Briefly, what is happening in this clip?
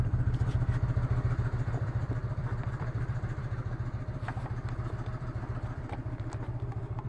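Harley-Davidson Evo 1340 air-cooled V-twin idling steadily while it warms up from a cold start, its rear exhaust pushrod freshly readjusted. A light valve ticking remains, which the owner puts down to cold oil not yet pumping up the hydraulic lifter.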